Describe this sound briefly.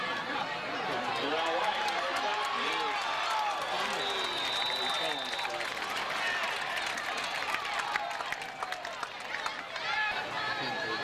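Crowd of spectators in the stands talking and calling out over one another.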